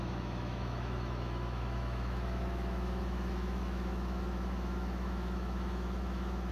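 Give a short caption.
Caterpillar C7 inline-six diesel in a 2005 Ford F750 idling steadily.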